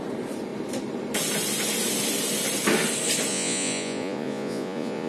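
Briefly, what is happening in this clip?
SOR NB 12 city bus's pneumatic doors working.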